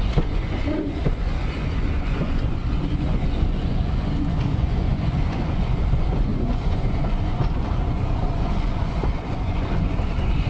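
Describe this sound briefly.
Railway carriage running along the line, its wheels rumbling on the rails.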